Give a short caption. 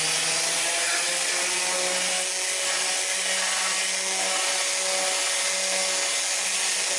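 A heat gun runs with a steady hum while a scraper takes softened old varnish off a wooden canoe thwart in a quick run of scrapes.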